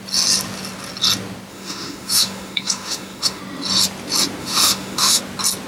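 Muhle R41 safety razor with a Feather blade scraping through lathered stubble in short strokes. The faint scratchy rasps come scattered at first, then two or three a second toward the end.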